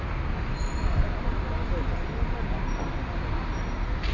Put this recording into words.
Walking on the road, Environmental sounds, Traffic Sound, Binaural recordings